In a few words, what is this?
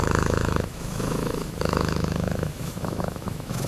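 cat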